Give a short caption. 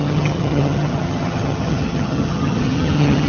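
T-Rex 550 RC helicopter in flight overhead.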